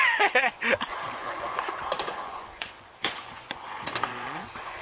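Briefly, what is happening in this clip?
Skateboard wheels rolling on concrete, a steady rushing sound, with a few sharp clacks of the board.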